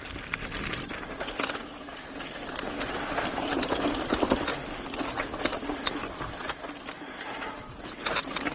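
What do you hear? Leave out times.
eBike kit motor running at full power and straining on a steep climb, a steady whine under many small rattles and clicks from the bike on rough trail. By the rider's own account the motor lacks the strength for the oversized 29er wheel.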